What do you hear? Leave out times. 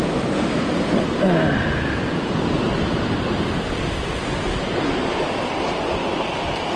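Ocean surf washing over a flat coastal rock shelf, a steady rushing wash, with wind buffeting the microphone.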